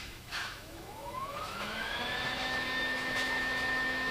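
A click as a welding machine is switched on, then its cooling fan spins up with a rising whine that levels off about two seconds in into a steady hum.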